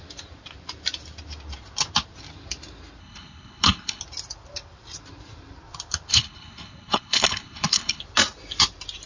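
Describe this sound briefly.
Small metal and plastic scrap parts, such as microwave micro switches, being handled.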